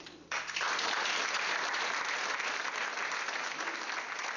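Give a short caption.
The last piano chord dying away.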